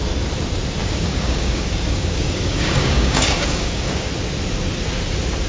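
Steady industrial noise of a hot steel rolling mill running, with a brief hissing rush about three seconds in.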